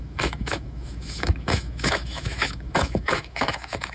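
Tarot cards being shuffled and handled: a faint, irregular run of soft snaps and riffles.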